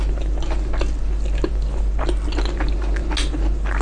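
A person chewing food with the mouth closed: soft, wet, irregular clicks and crunches of mastication, over a steady low hum.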